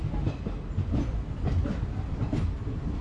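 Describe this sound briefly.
ICF passenger coaches of an Indian Railways express train running on the line: a steady low rumble with irregular clicks and clatter from the wheels on the track.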